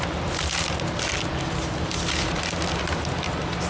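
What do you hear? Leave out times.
Plastic rustling and crackling as rolled PEX water line and blue plastic sleeving are handled and pulled into place, in irregular short bursts. A steady low hum runs underneath.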